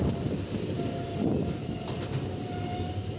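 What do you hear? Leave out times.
Indian Railways passenger coach running at speed, heard from its open door: a loud, steady rumble and rattle of wheels on the rails.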